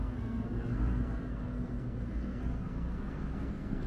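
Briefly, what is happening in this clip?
A car running close by on the street, a steady engine rumble with tyre noise.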